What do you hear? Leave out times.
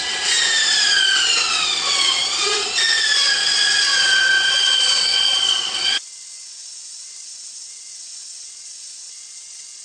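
A run of shop power tools cutting wood, joined by hard edits.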